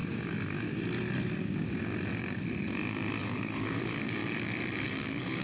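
A pack of 150 cc dirt bikes making a holeshot start, their engines running hard together as they accelerate off the line in a steady, continuous din.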